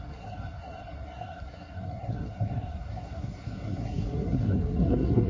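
A railway level-crossing warning bell sounding as a steady high tone while a train rumbles closer. The rumble grows from about halfway through and drowns the bell near the end.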